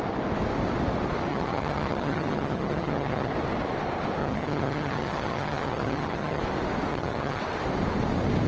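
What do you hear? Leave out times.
Steady rush of wind over the microphone of a camera riding on a small airplane in flight, with the airplane's motor and propeller running underneath.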